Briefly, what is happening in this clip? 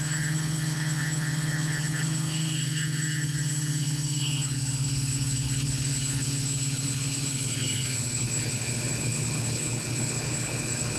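Quadcopter's electric motors and propellers whining steadily in flight, heard close up from the camera carried on the craft.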